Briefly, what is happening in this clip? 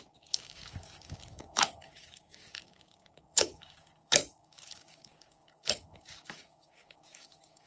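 Glossy slime being stretched, pressed and kneaded by hand.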